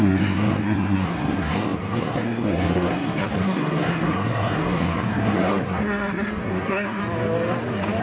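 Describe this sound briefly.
Several motocross bikes racing round a dirt track, their engines revving up and down and overlapping, loud throughout.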